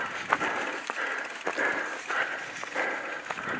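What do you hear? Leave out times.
Mountain bike rolling along a gravel trail: tyres crunching on loose stones, with frequent irregular clicks and rattles from the bike.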